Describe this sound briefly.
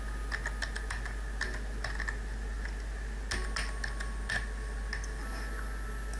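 Computer keyboard typing.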